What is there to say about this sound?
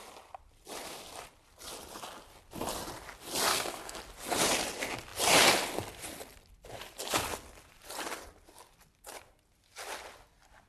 Sound effects > Human sounds and actions
walking in the forest (stereo)
Walking at moderate speed in the forest Location: Poland Time: November 2025 Recorder: Zoom H6 - XYH-6 Mic Capsule